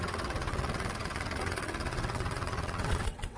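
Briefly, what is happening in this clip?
Small mini tractor engines running.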